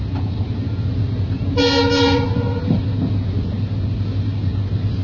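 Steady running rumble inside a moving passenger train coach, with the train's horn sounding one short blast about one and a half seconds in.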